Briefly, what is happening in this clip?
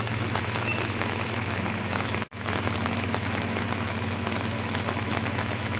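Rain pattering steadily, with the low, steady hum of a JCB 3DX backhoe loader's diesel engine running underneath.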